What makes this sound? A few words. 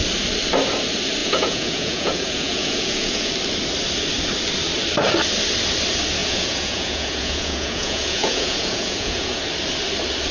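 frying meat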